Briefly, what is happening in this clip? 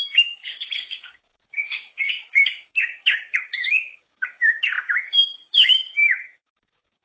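Green leafbird (cucak ijo) singing vigorously in long phrases of rapid, chattering and whistled notes.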